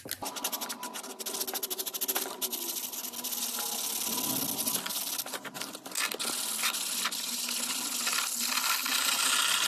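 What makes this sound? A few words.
marker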